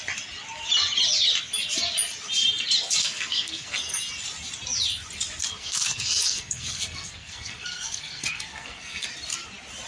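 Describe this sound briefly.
Dry yellow soil being crumbled and sifted by hand in a plastic tub: irregular dry, grainy rustling and pattering as lumps break and fine soil pours through the fingers.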